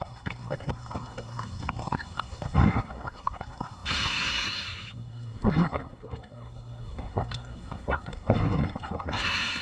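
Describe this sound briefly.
Scuba diver breathing through a regulator underwater.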